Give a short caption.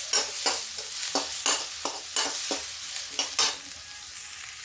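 Chopped onion and green chilli frying in a little oil in a kadhai, with a steady sizzle.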